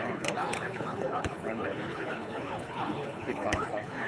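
Indistinct voices of sideline spectators talking and calling out, overlapping, with three short sharp knocks.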